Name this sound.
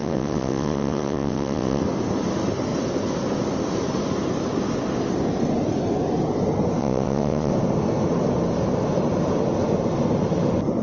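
balloon burner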